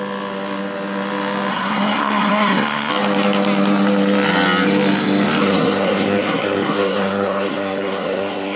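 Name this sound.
minibike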